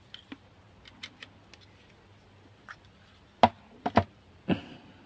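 Handling noise: scattered light clicks, then a few louder knocks about three and a half seconds in, as a power bank is connected to the phone that is recording.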